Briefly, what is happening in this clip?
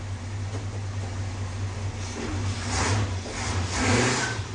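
Rebuilt 440 big-block V8 idling steadily.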